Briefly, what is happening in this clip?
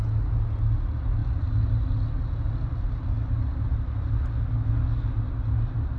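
Steady low rumble throughout.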